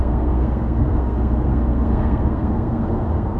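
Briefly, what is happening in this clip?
Steady road noise inside a moving car's cabin.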